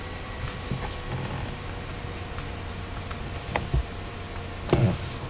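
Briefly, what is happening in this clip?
Computer mouse clicking.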